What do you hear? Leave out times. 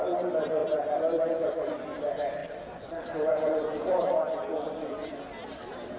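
Indistinct chatter: people's voices talking throughout, too unclear to make out words.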